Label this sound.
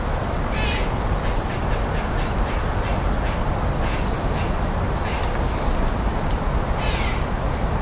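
bird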